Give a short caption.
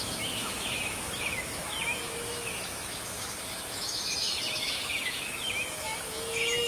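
Outdoor ambience: a steady hiss with small birds chirping, short high calls scattered through.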